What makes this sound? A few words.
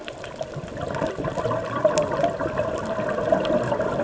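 water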